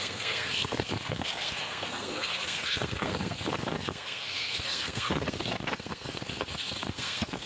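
Compressed-air blow gun hissing in uneven blasts as air is blown through an engine-bay fuse and relay box to clear out moisture and corrosion.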